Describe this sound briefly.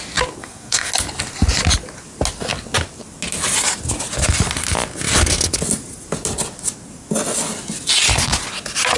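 A clear plastic storage pouch and paper sticker sheets being handled: irregular crinkling and rustling with short scrapes and taps, starting and stopping in quick strokes.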